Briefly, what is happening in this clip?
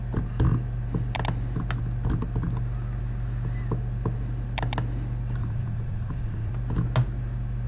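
Scattered sharp clicks from a computer mouse and keyboard, a few in quick pairs, over a steady low hum.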